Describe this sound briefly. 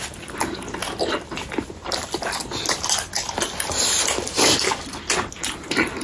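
Close-miked eating sounds: wet smacking, chewing and occasional crunching as two people eat noodles and dumplings, in many short irregular clicks.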